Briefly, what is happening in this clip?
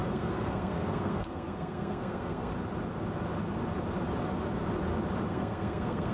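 Steady road and tyre noise heard from inside the cabin of a 2011 VW Tiguan cruising at highway speed.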